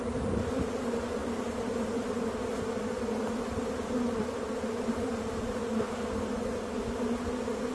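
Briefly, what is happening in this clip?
A honey bee swarm leaving its hive: the steady, dense buzz of thousands of bees in flight.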